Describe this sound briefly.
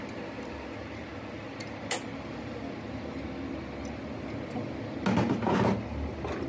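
Metal clinks and knocks of a brake caliper and its steel guide pin being handled and fitted into a lathe's chuck.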